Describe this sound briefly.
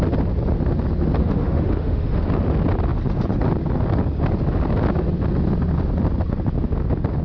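Dune buggy engine driving under way.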